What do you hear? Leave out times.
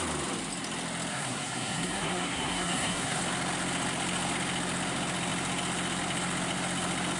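Toro Dingo TX525 mini skid steer's engine running steadily as the machine drives on its rubber tracks.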